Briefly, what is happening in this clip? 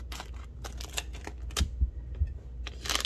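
A foil packet of trading cards crinkling and crackling as it is opened and the cards are slid out.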